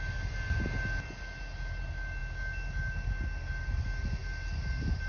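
Amtrak passenger train idling at a station stop: a steady low rumble, with a thin steady high tone over it.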